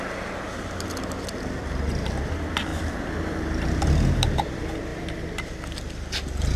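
Engine of a tuned VW Gol running at low speed as the car rolls up close, a deep, steady rumble that swells in loudness a few times.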